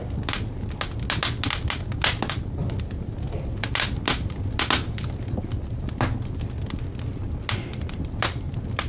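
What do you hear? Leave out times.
Wood fire crackling.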